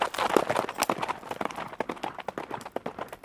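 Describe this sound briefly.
Horse hoofbeats.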